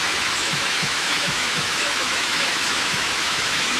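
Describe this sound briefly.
A steady rushing noise, even and unbroken.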